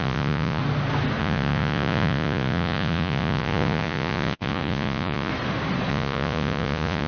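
Steady street noise of passing traffic with a low steady hum underneath. It cuts out completely for a split second about halfway through.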